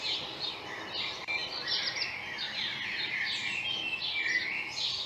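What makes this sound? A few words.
birds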